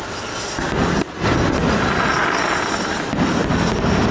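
Aerial fireworks exploding: a few sharp bangs about a second in, then a loud, continuous din of bursts, with more sharp bangs near the end.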